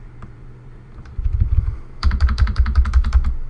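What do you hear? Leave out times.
Typing on a computer keyboard while editing a command line. A few scattered keystrokes come first.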